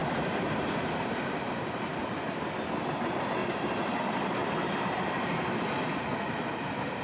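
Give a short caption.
Freight train of empty covered hopper cars rolling past: a steady rumble of steel wheels on rail with clickety-clack over the rail joints.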